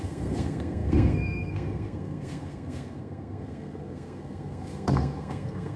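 An access-card reader beeps once as the door lock releases with a knock. About four seconds later the door shuts with a thud.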